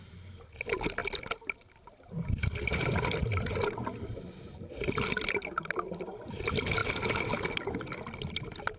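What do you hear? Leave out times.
Scuba diver breathing through a regulator underwater.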